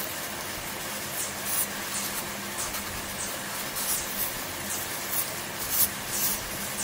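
Metal palette knife spreading and scraping acrylic paint across paper: a run of soft, short, irregular scraping strokes over a faint steady hum.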